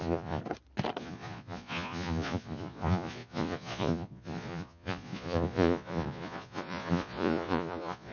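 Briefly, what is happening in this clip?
Makeup products in cardboard boxes, tubes, bottles and plastic packaging clattering and crinkling as they are tipped and handed out of a cardboard box onto a flattened cardboard sheet: a continuous, irregular run of light knocks and rustles.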